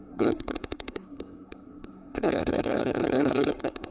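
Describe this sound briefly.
Handling noise.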